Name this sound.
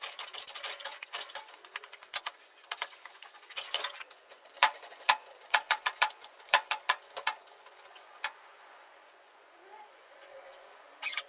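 clicking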